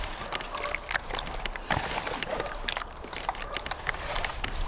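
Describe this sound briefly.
Hands squelching and turning chunks of raw sturgeon in a wet citrus marinade in a plastic bowl: irregular wet slaps, squishes and clicks as the pieces are stirred.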